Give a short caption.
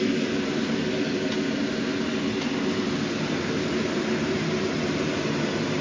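Steady rushing hum from a pot of chicken soup cooking under a glass lid on the stove.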